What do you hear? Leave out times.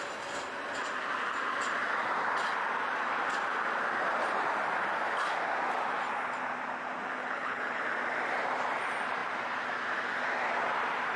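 Battery-electric Brookville Liberty streetcar rolling past at low speed amid street traffic.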